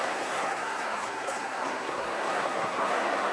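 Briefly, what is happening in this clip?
Small waves breaking and washing up a sandy beach.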